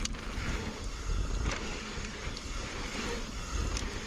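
Wind rushing over the microphone as a mountain bike rolls fast down a dirt jump line, tyres running on loose dirt, with a few sharp clicks or knocks from the bike over the bumps.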